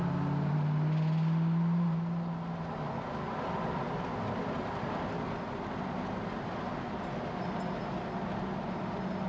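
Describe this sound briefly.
L5P Duramax 6.6-litre V8 turbo-diesel pulling the pickup along at highway speed, heard from inside the cab together with road noise. The engine pitch rises as it accelerates early on and again later.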